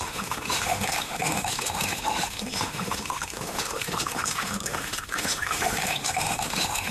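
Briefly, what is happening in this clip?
Thin stream of water from a small plastic hose splashing steadily onto sand-caked toy tractors and wet sand.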